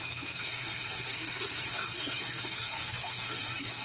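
Small waterfall running steadily into a garden fish pond: an even hiss and splash of falling water.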